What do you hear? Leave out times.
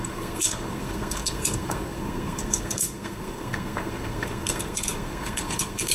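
Pliers clicking against an aluminum wire.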